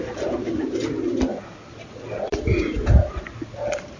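Domestic pigeons cooing, with a few low rumbling thumps a little past halfway.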